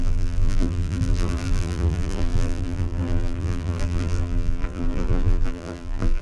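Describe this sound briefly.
Mountain bike riding fast over a dirt trail strewn with dry leaves: continuous tyre noise crunching through leaves and dirt, the bike rattling over bumps, with a heavy low wind rumble on the microphone.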